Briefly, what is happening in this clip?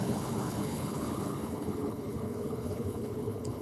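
Portable forced-air (torpedo) heater running with a steady jet-like rumble.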